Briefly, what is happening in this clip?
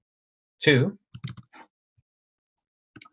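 Typing on a computer keyboard: a few scattered key taps.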